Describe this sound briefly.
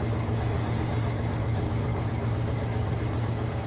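Candy front-loading washing machine spinning its drum, packed with excess suds (a suds lock), with a steady motor whine and low hum.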